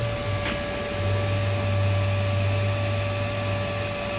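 Steady low electrical hum with a faint constant higher tone over a light hiss.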